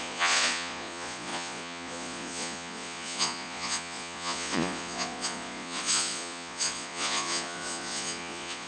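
Adjustable wrench clinking against the steel clamps and bolts of a sand-casting mould flask as the clamps are undone: an irregular run of sharp metallic clinks, the loudest about half a second in.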